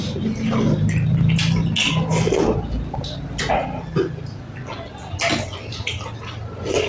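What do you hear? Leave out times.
Close-up eating sounds: irregular wet chewing and lip smacks as rice and meat are eaten by hand, with a few light clicks like a spoon against a bowl.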